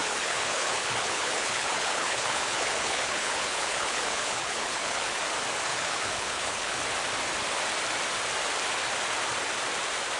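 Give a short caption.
Water splashing and churning steadily as a dense shoal of striped catfish (pangasius) thrashes at the surface in a feeding frenzy for pellet feed.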